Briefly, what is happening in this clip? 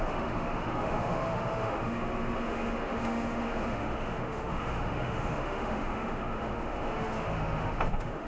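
John Deere 7530 tractor's six-cylinder diesel engine running steadily, heard from inside the cab.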